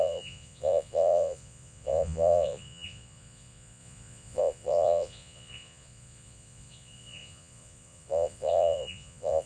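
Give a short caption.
Spotted dove cooing.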